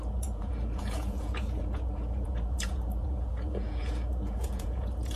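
A person chewing a mouthful of soft food, with a few faint clicks and smacks, over a steady low hum of room noise.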